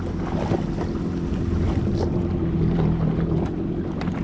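Jet ski engine idling steadily, with wind noise over the microphone.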